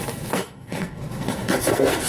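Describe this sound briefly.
Scissors snipping through a melamine foam sponge (Magic Eraser) in a series of short crisp cuts.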